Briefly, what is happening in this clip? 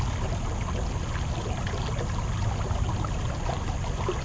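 Shallow rocky creek running over stones, a steady rush of water.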